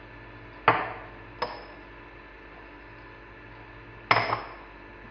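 Small glass prep bowls clinking against glass: a sharp clink about half a second in, a lighter one soon after, and a quick double clink near the end, each with a short ringing tail.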